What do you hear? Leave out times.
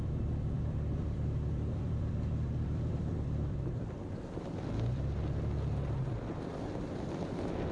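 Toyota FJ Cruiser's 4.0-litre V6 pulling at low speed over a packed-snow track, under a steady rush of tyre noise and wind buffeting on the microphone.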